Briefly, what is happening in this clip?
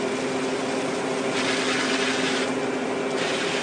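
Motor of a robot water cannon running with a steady hum.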